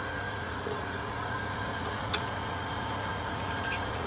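Steady machine hum with a low drone and faint steady whine tones, broken by one sharp click about two seconds in.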